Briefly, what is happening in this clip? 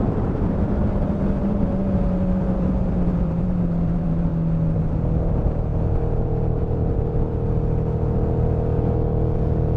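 Suzuki Hayabusa's inline-four engine running under way at highway speed, with low wind rush over the microphone.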